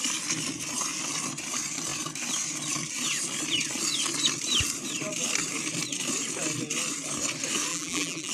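Water buffalo being hand-milked: milk streams squirting steadily into a partly filled steel pail. A few short high chirps come about three to four seconds in.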